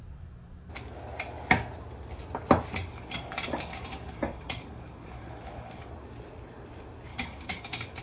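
Glass and ceramic kitchenware clinking and knocking as it is handled and set down on a counter. The clinks start about half a second in, come scattered, and bunch into a quick flurry near the end.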